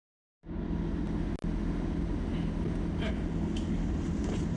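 Mazda Miata's four-cylinder engine idling steadily through a RoadsterSport Race single exhaust muffler, heard from inside the car; it cuts in abruptly about half a second in, with a brief dropout a second later.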